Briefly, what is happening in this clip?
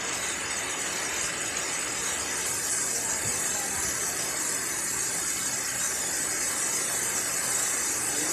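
Heavy rain pouring down onto waterlogged ground, a loud dense hiss.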